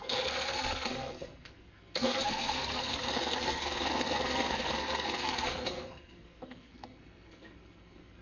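Electric drill spinning a lawnmower engine over to crank it on hydrogen (HHO) gas, a steady motorised whir in two runs: a short one of about a second and a half, then after a brief pause a longer one of about four seconds. The engine does not catch and run.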